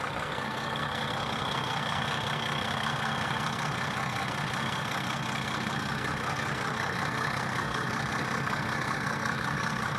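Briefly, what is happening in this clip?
Renault Iliade coach's rear-mounted diesel engine idling steadily, heard close up through the open engine hatch.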